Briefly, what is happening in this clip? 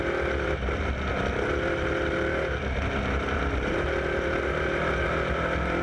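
Wingless sprint car engine at race speed, heard from on board the car.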